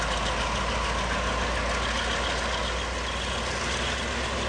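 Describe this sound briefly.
Class 35 Hymek diesel-hydraulic locomotive's Maybach V16 engine working under load as it hauls a train, a loud heavy thrash with exhaust smoke.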